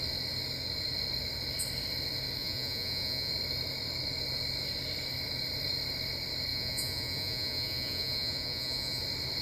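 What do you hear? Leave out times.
Steady chorus of crickets trilling without a break, over a low steady hum.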